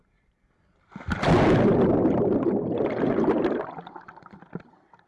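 Rush of churning, bubbling pool water as the waterproof-cased camera plunges underwater, muffled through the case. It starts suddenly about a second in, stays loud for about two and a half seconds, then dies down to faint crackling of bubbles.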